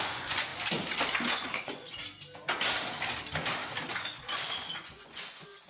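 Repeated crashing and smashing as objects around a computer desk are struck and broken, with glass breaking and clinking among the blows.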